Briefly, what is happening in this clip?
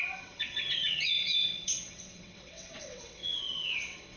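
Caged chestnut-capped thrush singing in full voice.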